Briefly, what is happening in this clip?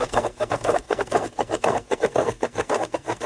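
Plastic Spirograph gear wheel driven around a toothed ring by a pen, its teeth clicking rapidly and unevenly against the ring while the pen tip scratches across the paper. It starts abruptly.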